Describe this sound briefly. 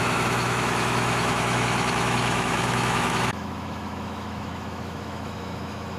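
International Harvester 956 XL tractor's six-cylinder diesel engine running steadily under load, pulling a mounted plough.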